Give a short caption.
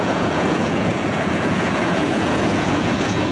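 Freight train of covered hopper cars rolling past close by: a loud, steady rolling noise of steel wheels on rail.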